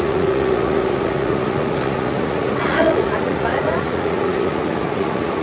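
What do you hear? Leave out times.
Inside a New Flyer XN60 articulated natural-gas bus under way.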